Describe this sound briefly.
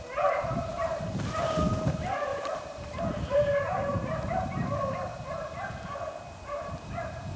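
A pack of beagles baying on the track of a freshly jumped rabbit, many short, overlapping calls running on without a break. A low rumble sits underneath.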